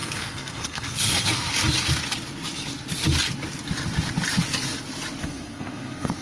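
Handling noise from hands moving a wooden perch and the camera: low rustling with scattered light knocks, the sharpest about three seconds in and another near the end.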